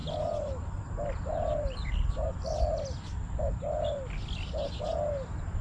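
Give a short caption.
Spotted doves cooing.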